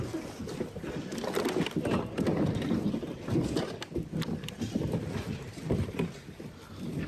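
Hand rummaging through a bin of mixed goods: irregular rustling of plastic packaging and fabric with scattered light knocks and clatters as items are pushed aside.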